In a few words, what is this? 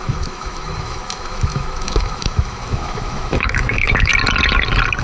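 water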